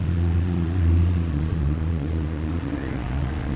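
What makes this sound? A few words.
rumble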